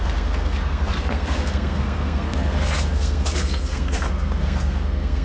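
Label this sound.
rumble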